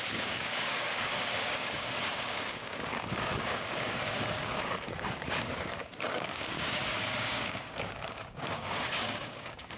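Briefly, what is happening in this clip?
Salt granules pouring out of a torn bag through a steel grate into a plastic spreader hopper, a steady dense hiss.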